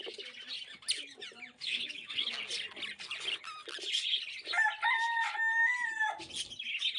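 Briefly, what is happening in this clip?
A flock of budgerigars chattering continuously, a dense overlapping mass of quick chirps and warbles.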